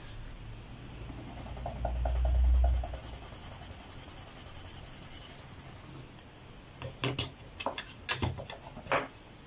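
Wooden coloured pencil shading a swatch on paper, a faint scratchy hiss, with a dull low bump about one and a half seconds in. A few short, sharp scratches or clicks follow in the last few seconds.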